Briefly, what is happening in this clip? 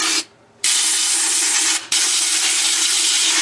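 Compressed air hissing from an air-hose blowgun into an open differential, blowing out and drying the brake cleaner before welding.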